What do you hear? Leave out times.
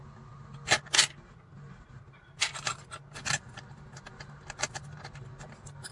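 Clicks and light rattling of small metal parts being handled.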